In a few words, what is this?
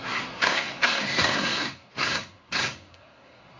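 cordless drill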